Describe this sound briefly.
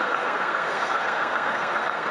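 Steady crackling running noise of model trains on a busy layout. After a sudden cut this gives way to a model level crossing's two-tone warbling alarm, repeating evenly while the crossing lights flash.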